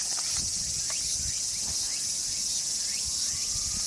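Steady high-pitched chorus of insects, with short rising chirps and a few soft low knocks scattered over it.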